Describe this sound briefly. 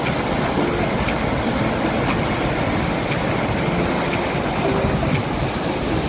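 Muddy floodwater rushing and churning over a low concrete weir: a steady, dense rush of turbulent water.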